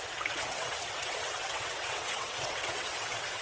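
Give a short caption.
Steady running water, like a flowing stream, with a few small splashes.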